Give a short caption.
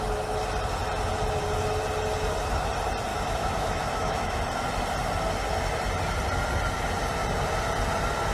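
Heavy truck engine running steadily under load, its pitch drifting slowly up and down, as the truck wades through deep water.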